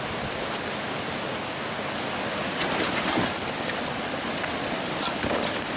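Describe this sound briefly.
Steady rush of a flowing mountain stream.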